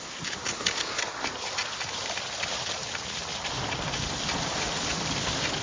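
Cross-country skis sliding and scraping over packed snow with ski poles crunching in, a quick run of crunches and clicks that turns into a steadier gliding hiss about three and a half seconds in.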